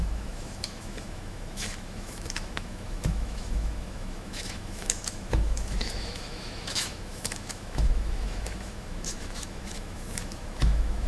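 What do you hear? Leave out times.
Light handling noises with a few soft knocks and faint clicks.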